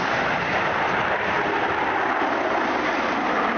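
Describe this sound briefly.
Formation of Aermacchi MB-339 jet trainers flying past, with the steady, unbroken rushing noise of their turbojet engines.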